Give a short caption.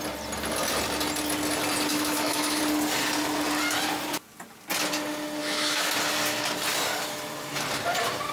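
Electric garage door opener running: a steady motor hum with scattered clicks and rattles, broken by two short gaps.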